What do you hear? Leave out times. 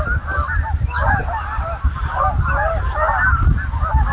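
A large flock of Canada geese honking in flight, a continuous chorus of many overlapping calls.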